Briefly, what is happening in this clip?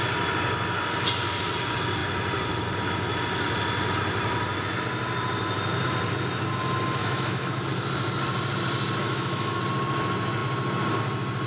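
Diesel freight locomotive approaching slowly at the head of a train of hopper cars, its engine running with a steady low drone that grows louder as it nears.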